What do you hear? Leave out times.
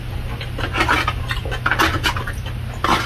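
Metal spoon and fork scraping and clicking against a plastic takeout tray while scooping rice, mixed with chewing and mouth sounds.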